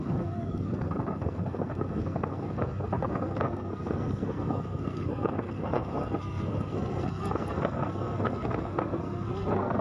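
A vehicle's engine running steadily at road speed, with heavy wind buffeting on the microphone.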